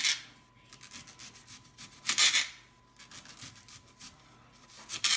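Serrated kitchen knife slicing through a whole peeled onion held in the hand: three cuts, about two and a half seconds apart.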